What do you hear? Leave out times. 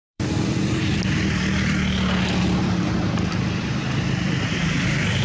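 A motor vehicle engine running steadily nearby: a continuous low hum that swells and eases.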